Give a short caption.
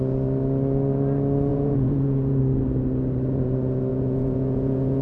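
Kawasaki Ninja ZX-6R's inline-four engine with an Akrapovic exhaust, under way and heard from inside a bag.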